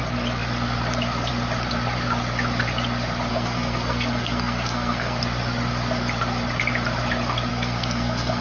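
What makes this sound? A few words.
aquarium bubbles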